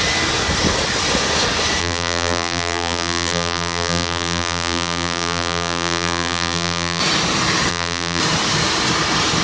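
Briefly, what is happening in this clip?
Steady roar of jet aircraft engines and ramp equipment across an airport apron, with constant whining tones over a low rumble.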